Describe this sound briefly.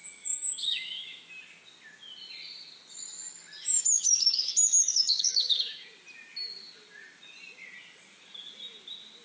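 Songbirds singing, a string of short, high chirping and warbling phrases one after another with brief pauses between.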